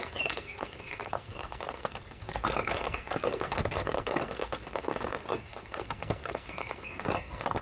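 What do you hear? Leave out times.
Pomeranians eating dry food from stainless steel bowls: an irregular run of crunches and small clicks as they chew.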